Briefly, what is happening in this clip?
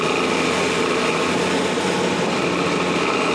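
Diesel engine of a Caterpillar hydraulic excavator running steadily as it digs, with a higher tone that comes and goes over it.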